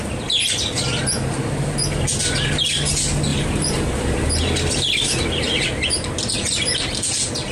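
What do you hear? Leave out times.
Budgerigars chirping and chattering: quick, irregular runs of short, high calls that come and go without a break.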